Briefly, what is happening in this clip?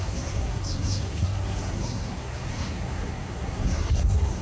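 Insects chirping.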